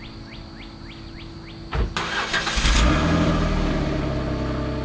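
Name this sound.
car engine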